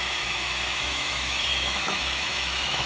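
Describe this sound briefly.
Electric hand mixer beating eggs, its motor running steadily with a whine.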